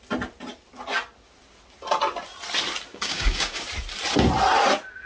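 Building work in a small room: a few light knocks, then scraping and rubbing with knocks, and two heavy thuds near the end.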